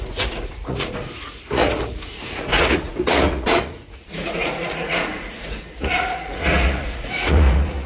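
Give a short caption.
Elevator doors of an old IFMA T46 traction lift being pushed open and swung shut.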